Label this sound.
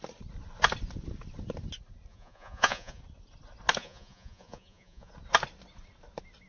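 softball bat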